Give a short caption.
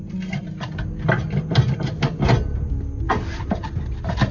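Irregular metallic clicks, knocks and scraping of hand tools working on a semi truck's air-suspension fittings beside the air spring.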